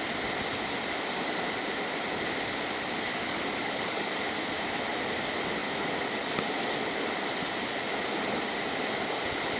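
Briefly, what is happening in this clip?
Waterfall running, a steady rushing of water falling onto rock.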